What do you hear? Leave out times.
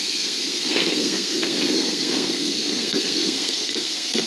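Outdoor ambience of indistinct, murmured voices over a steady hiss.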